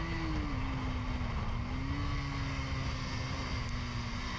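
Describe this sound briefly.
Motorcycle engine running at road speed, its note rising and dipping a few times as the revs change, over heavy wind rush on the helmet microphone.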